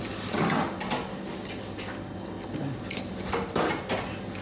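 A metal fork and spoon clicking and scraping against a plate of food a few times, the loudest click about four seconds in.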